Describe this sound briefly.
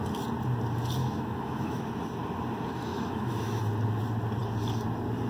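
Steady low engine hum and rumble heard from inside a pickup truck cab, its low tones swelling and fading a little.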